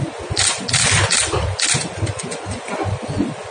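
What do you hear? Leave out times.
Camera shutters clicking in short rapid bursts of several shots each, three clusters in all.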